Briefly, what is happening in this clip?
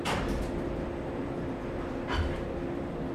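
Interior of a 1965 JNR 115 series electric train car.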